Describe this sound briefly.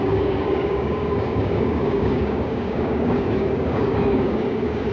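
Semboku electric train pulling out of the station: the traction motors whine, rising in pitch as it accelerates.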